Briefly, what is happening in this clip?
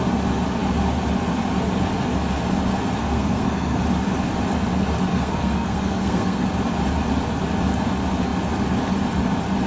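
Battered fritters deep-frying in a kadai of hot oil.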